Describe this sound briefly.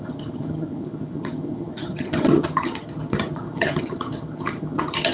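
Jindo-mix dog chewing a dried elephant shark (chimaera) tail treat.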